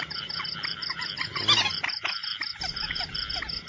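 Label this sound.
bird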